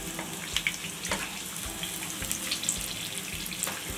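Batter-coated green chillies deep-frying in hot oil: a steady sizzle with scattered sharp pops.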